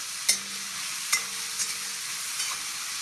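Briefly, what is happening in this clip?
Chopped red onions sizzling in hot mustard oil in a stainless steel wok, stirred with a metal spatula that scrapes and knocks against the pan now and then.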